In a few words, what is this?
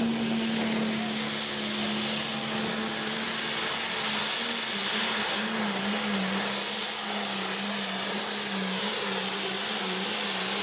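tractor engine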